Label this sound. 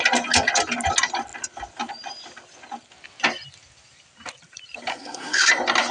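diesel engine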